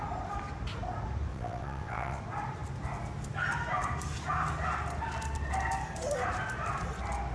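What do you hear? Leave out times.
Dogs barking and yelping in a kennel, many short calls repeated one after another, over a low rumble.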